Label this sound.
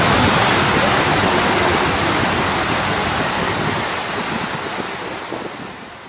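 fountain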